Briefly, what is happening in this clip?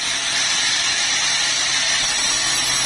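Sawmill bandsaw running and ripping a large beam of red meranti hardwood: a steady high sawing noise from the blade in the wood over a low, even hum from the machine.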